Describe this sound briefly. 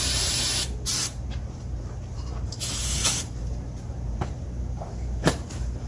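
Aerosol can of starting fluid hissing as it is sprayed into the gap between a tractor tire's bead and rim.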